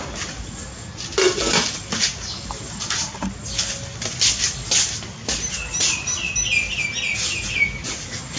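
A small bird chirping a quick run of short, falling high notes about two-thirds of the way in, over scattered sharp clicks and knocks, the loudest about a second in.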